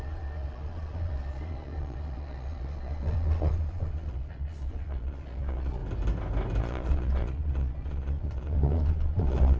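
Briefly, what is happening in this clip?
Running gear of a Tver-built double-deck sleeping car, heard from inside as the train moves: a steady low rumble with wheels clicking and knocking over rail joints.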